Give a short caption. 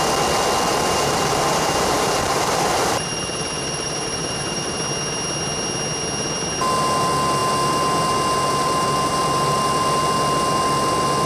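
Helicopter turbine engines running: a steady high whine over a rushing engine and rotor noise. Its level and pitch mix change abruptly a few times.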